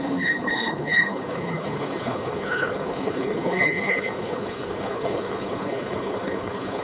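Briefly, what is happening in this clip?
Dennis Arrow double-decker bus running, heard from inside the passenger saloon.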